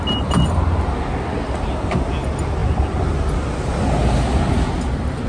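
A car door latch clicking open about half a second in, just after a brief high beep, over a steady low rumble of traffic.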